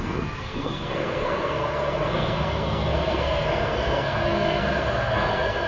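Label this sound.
engine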